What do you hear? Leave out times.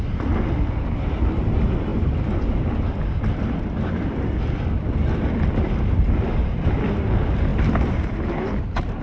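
Wind noise on the microphone of a mountain bike descending a dirt and gravel trail, with tyres rolling over the ground and a few sharp knocks as the bike rattles over bumps.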